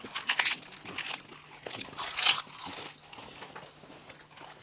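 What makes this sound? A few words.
eating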